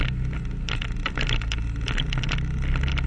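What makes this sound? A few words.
ATV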